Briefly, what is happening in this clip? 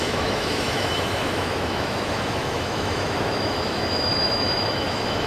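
Freight train rolling past, a steady rumble of wheels on rail with thin high-pitched squeals from the steel wheels. The sound eases off slowly.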